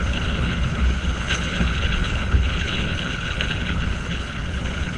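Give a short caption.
Wind buffeting the microphone over the rush of water along the hull of a small sailing yacht under sail, steady throughout, with a few faint knocks.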